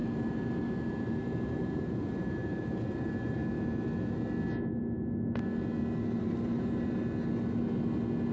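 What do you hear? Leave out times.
Airliner's turbofan engines heard from inside the cabin during the climb after takeoff: a loud, steady rush of noise with a low hum and a fainter high whine.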